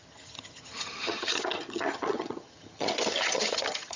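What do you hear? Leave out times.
Foil wrappers of Yu-Gi-Oh! trading-card booster packs being torn open and crinkled by hand. The rustling comes in several spells, with short quiet gaps between them.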